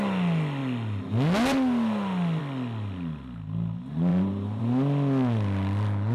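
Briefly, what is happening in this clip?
Porsche 911 Carrera S (997.1) 3.8-litre flat-six breathing through a Fabspeed Supercup exhaust and 200-cell X-pipe.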